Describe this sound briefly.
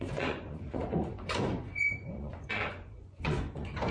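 Household door and footsteps.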